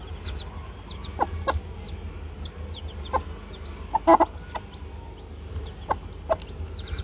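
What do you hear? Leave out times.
Hen clucking and chicks peeping while they peck feed from a clay bowl. Short high peeps are scattered throughout, with sharp pecking taps on the bowl, a few of them louder.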